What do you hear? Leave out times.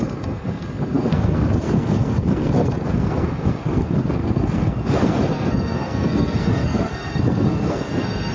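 Wind buffeting the camcorder microphone on an open carrier flight deck, a continuous low rumble, with people talking in the background.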